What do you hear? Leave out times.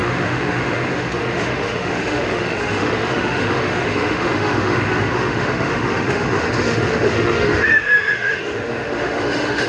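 Tractor engine running at a steady working speed while it powers the Grain-O-Vator's hydraulic auger filling a pig feeder with grain.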